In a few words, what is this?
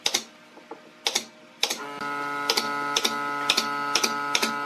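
nail gun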